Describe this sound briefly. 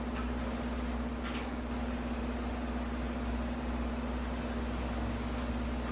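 Steady hum of an idling train's engine, holding one low tone.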